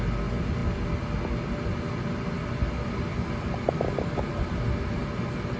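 HIWIN robot arm's servo motors and drives humming steadily as the arm moves its stylus tip along a curved path. A quick run of faint ticks comes about three and a half seconds in.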